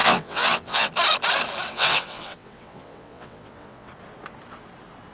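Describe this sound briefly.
A DeWalt cordless impact driver backing out the battery-pack screws on a self-balancing scooter.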